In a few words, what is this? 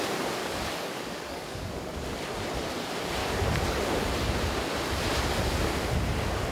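ocean waves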